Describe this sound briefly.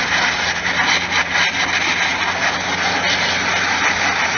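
A steady low machine hum.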